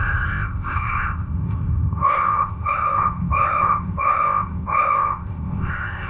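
Crow cawing repeatedly: two caws, then a steady run of five louder caws, and another near the end.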